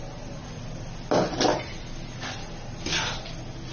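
Metal spoon scraping powdered sugar out of a measuring cup and knocking against a steel bowl, with one sharp clink about a second in and a few softer scrapes after it. A steady high-pitched whine runs underneath.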